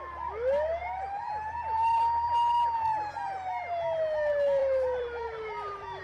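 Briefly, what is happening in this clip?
Ambulance siren wailing: each cycle sweeps up quickly, holds briefly at the top.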